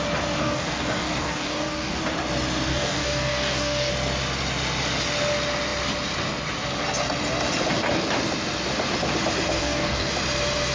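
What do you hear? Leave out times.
JCB JS235 long-reach tracked excavator's diesel engine running steadily as it works.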